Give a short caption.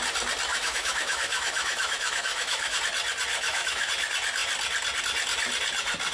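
Fine-toothed hacksaw cutting through a dry bamboo cane, rasping in rapid, even back-and-forth strokes. This is one fast, continuous cut, the way to get a clean, straight cut through bamboo.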